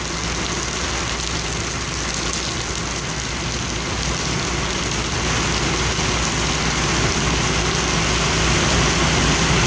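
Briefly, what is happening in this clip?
Steady rain falling on wet pavement, with a heavy engine idling underneath as a steady low hum.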